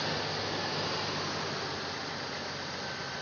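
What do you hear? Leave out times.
2004 Chevrolet Trailblazer EXT engine running steadily.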